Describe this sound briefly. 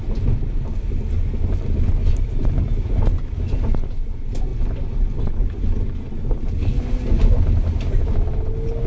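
Steady low rumble of a vehicle in motion: road and wind noise.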